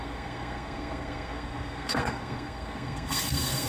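Olive brine poured from a jar into a glass bowl of chopped vegetables: a single sharp clink about halfway through, then the splashing pour of the liquid near the end.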